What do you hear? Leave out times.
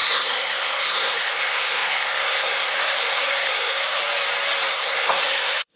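Angle grinder with an abrasive disc sanding a wooden knife handle block: a steady motor whine under the hiss of the disc on the wood.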